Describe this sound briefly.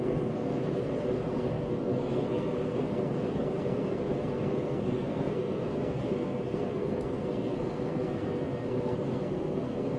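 Backyard metal-melting foundry furnace running: a steady roar with a low two-note hum that does not change.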